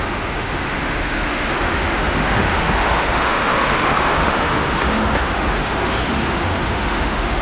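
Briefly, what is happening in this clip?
Street traffic noise from a city avenue, a steady hiss of passing cars that swells as a vehicle goes by mid-way.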